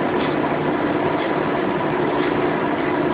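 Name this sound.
room tone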